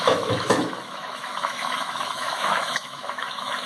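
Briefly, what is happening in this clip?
Beef and bones sizzling in hot oil and browned onions in an aluminium pressure cooker.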